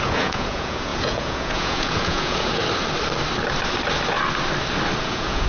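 Serrated bread knife sawing through the crisp crust of a freshly baked sourdough loaf on a wooden cutting board: crackling, scratchy rasps with a few sharp clicks.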